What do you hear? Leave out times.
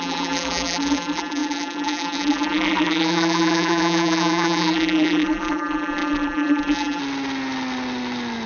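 Electric motor and propeller of a Mini Skywalker RC plane whining at a steady pitch, heard from on board.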